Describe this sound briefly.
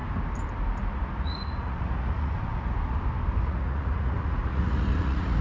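City street ambience: steady traffic rumble.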